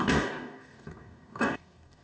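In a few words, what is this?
impact wrench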